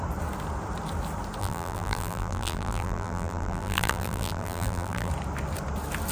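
Light crinkling and clicking of a cling-film-wrapped bamboo sushi mat being pressed and rolled around rice by gloved hands, with a few sharper clicks about four seconds in and near the end, over a low steady hum.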